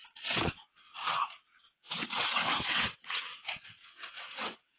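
Newspaper wrapping crinkling and tearing as it is pulled off an object by hand, in a string of short, uneven rustles.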